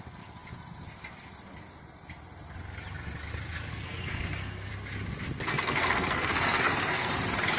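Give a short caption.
Motor vehicle engines running in a street, with a low rumble throughout.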